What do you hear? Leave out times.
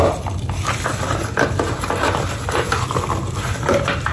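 Crinkling of thin disposable plastic gloves with irregular clicks and knocks as a plastic hydrogen peroxide bottle and a plastic mixing bowl are handled.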